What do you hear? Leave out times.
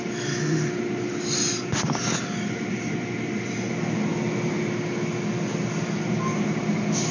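Automatic car wash machinery running, with a steady mechanical hum and hiss of water spray.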